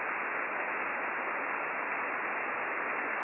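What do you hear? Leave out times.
Steady receiver hiss from an Icom IC-9700 transceiver tuned in upper sideband to the RS-44 satellite's 435 MHz downlink, with no clear signal coming through.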